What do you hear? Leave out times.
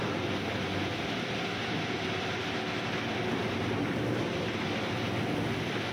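Hot steel rolling mill running: a loud, steady mechanical din from the roll stands and their drives as red-hot bar is rolled through, with a low hum beneath.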